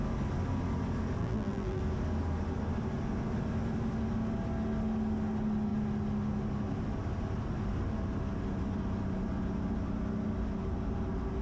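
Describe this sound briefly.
Engine of a stripped, roll-caged race pickup heard from inside the cab during a high-speed run, with wind and tyre noise.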